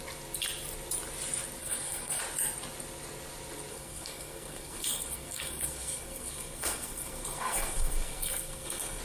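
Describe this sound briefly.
Metal spoon and fork clinking and scraping against a plate of meatball soup in scattered sharp clicks, with close eating sounds in between.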